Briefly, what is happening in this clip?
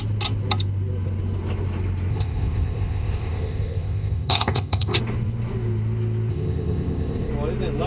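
Turbocharged BMW E36 M3 inline-six heard from inside the cabin at light throttle and low, steady revs, a constant drone.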